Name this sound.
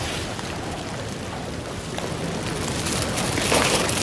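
leaves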